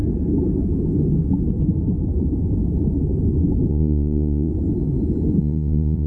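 Steady, muffled underwater rumble of air streaming and bubbling out of the divers' air-supplied diving helmets, recorded underwater.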